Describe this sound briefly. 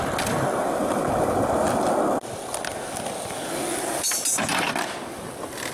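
Skateboard wheels rolling on concrete.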